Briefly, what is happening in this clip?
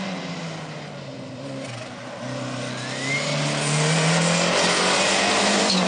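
Small hatchback race cars' engines revving hard through a cone slalom, the pitch climbing and dropping again and again as the drivers lift off and reapply throttle, in three loud surges. A few brief tyre squeals come in between.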